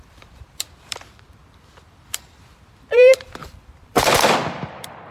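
A shot timer beeps once, and about a second later the PSA 16-inch AR-15 fires. The report is sharp and loud, and its echo fades over about a second.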